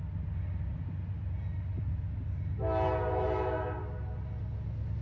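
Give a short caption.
CSX diesel freight locomotive approaching with a steady low engine rumble that grows louder as it nears.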